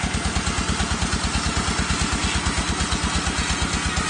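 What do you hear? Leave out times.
Band saw at a sawmill running steadily while its blade rips lengthwise through a teak plank: a constant low machine drone with the hiss of the cut over it.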